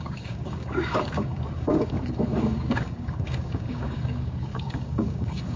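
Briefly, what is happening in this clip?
A boat's engine running steadily, with a few sharp knocks and scrapes as a barracuda is handled against the boat's wooden hull.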